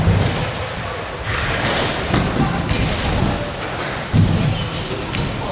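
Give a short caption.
BMX bikes rolling over and landing on skatepark ramps: a series of dull thuds from tyres and frames hitting the ramp surfaces.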